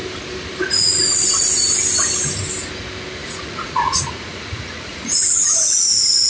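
A printing machine running with a faint steady hum. Twice it gives a loud, high-pitched hissing squeal, about a second and a half long, then about two seconds, with a wavering whine on top. A few light knocks fall between them.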